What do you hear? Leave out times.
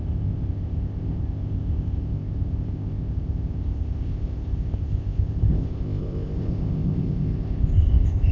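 Motor vehicle driving in town traffic.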